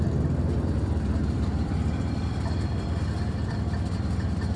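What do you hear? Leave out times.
Pecan cleaner starting up.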